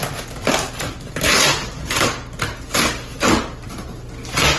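Packing tape being ripped off the seam of a large cardboard box, with the flaps pulled apart, in about eight short ripping strokes at uneven intervals, the loudest near the end.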